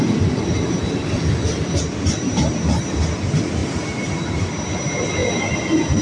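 A TER regional electric train rolling past close by: a steady rumble of wheels on the rails, with faint high tones above it.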